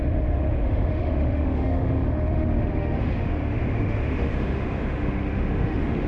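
Dirt bike (motocross bike) engine running steadily while riding along a gravel road.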